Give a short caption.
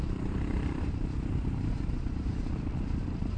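Suzuki DR 650 RS single-cylinder engine running under way. The engine note drops off briefly a few times and picks up again, over steady wind and road noise.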